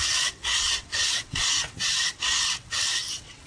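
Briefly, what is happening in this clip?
Cast resin bangle's edge rubbed on wet-or-dry sandpaper under water.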